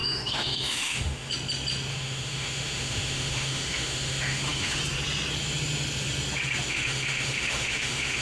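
Compressed air hissing briefly about half a second in as the shop air line pressurizes the Hypertherm Powermax 45 plasma cutter's filter-regulator. A faint low hum follows, and near the end a run of quick faint chirping ticks.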